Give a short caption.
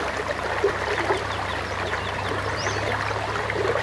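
Small, shallow meadow creek trickling and gurgling faintly, a steady running-water sound.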